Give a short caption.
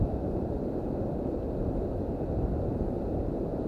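Steady low rushing noise of wind buffeting the microphone over choppy, shallow sea water.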